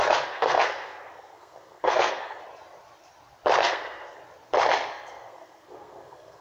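Firecrackers going off: five sharp bangs at uneven intervals over about five seconds, each followed by a short ringing tail.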